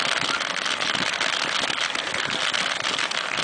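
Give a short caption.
Mountain bike rolling along a dirt singletrack: a steady crunch of tyres over dry leaves and grit, with frequent clicks and rattles from the bike over the bumps.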